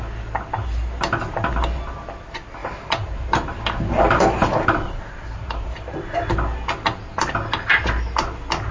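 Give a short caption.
Steel spoon clinking against a steel saucepan while stirring thickening ragi porridge: a stream of light, irregular clicks.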